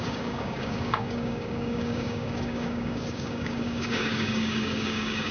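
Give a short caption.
Steady drone of a small gillnet fishing boat's engine and net-hauling machinery running as the net is hauled aboard, with a couple of faint knocks.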